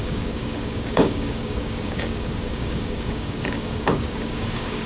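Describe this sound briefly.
Phillips 00 precision screwdriver clicking on the small screws of an original MacBook Air's aluminium bottom case as they are backed out.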